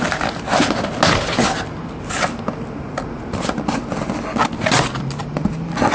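Cardboard shipping case being handled and opened: scattered clicks, scrapes and rustles of the cardboard and of the shrink-wrapped boxes inside, with one louder knock about a second in.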